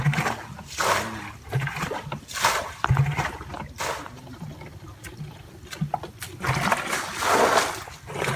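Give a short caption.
Water being bailed from a muddy ditch with a plastic bucket.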